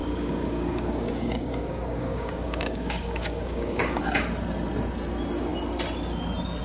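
Steady low indoor room hum, with a handful of sharp clicks and taps from the camera being handled as the view is pulled back, clustered about two and a half to four seconds in and one more about five and a half seconds in.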